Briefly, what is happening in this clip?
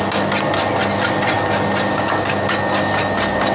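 Bakery work sounds: irregular clicks, light knocks and short scrapes of handling over a steady machine hum.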